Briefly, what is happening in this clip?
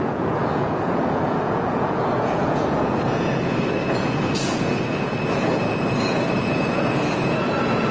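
New York City subway train moving through the station: a steady rumble of steel wheels on rail.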